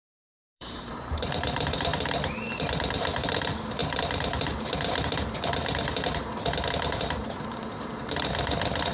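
TRS-80 Pocket Computer thermal printer printing. It makes five bursts of fast ticking, each one to two seconds long, separated by short pauses of quieter running.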